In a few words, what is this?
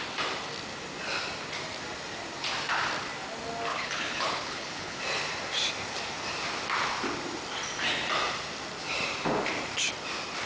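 breathing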